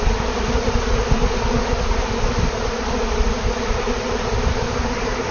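A swarm of honey bees buzzing: a dense, steady hum from a mass of bees crawling and flying around a hive box.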